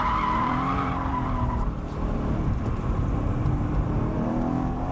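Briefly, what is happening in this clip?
A 2011 BMW M3's 4.0-litre V8 revving up and down under hard cornering.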